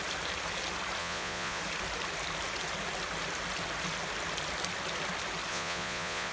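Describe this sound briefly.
Waterfall: water falling and splashing in a steady, unbroken rush.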